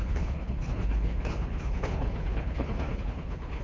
Long train is crossing the bridge near Paldiski street in the middle of the night. (jaak sova)